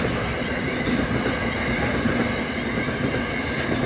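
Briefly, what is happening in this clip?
Qube container freight train's loaded flat wagons rolling past at close range: a continuous, steady rumble of steel wheels on the rails, with faint steady high tones above it.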